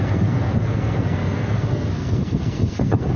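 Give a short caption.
A small fishing boat's engine running steadily at sea, with wind buffeting the microphone over it.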